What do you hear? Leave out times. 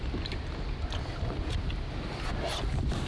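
Low wind rumble on the microphone with scattered light clicks and rustles of handling.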